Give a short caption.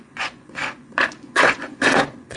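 Rummaging through a box of jewelry: irregular rustling and crinkling, with short, sharp scrapes and clicks.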